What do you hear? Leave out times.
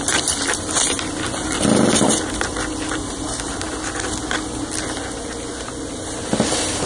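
Scattered light clicks, taps and scratches of a hamster moving about a wooden toy set.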